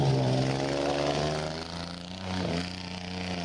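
Ford pickup truck's engine revving under load as it pushes through deep water, its pitch sagging and climbing again several times, with water splashing around it.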